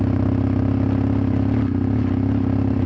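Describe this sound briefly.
Yamaha XTZ 750 Super Ténéré's parallel-twin engine running steadily under way off-road, easing off briefly a few times, with scattered knocks and clatter from the rough track.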